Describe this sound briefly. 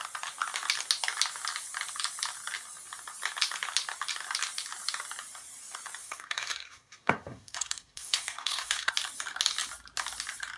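Aerosol spray-paint can spraying.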